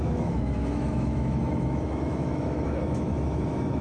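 Inside the cabin of a moving Volgabus-5270.G4 city bus: its Weichai WP7NG280E51 compressed-natural-gas engine runs under way with road noise, a steady low hum.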